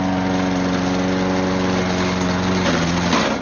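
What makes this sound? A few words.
lawn mower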